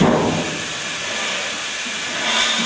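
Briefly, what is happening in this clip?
A turbocharged inline diesel runs briefly and cuts off.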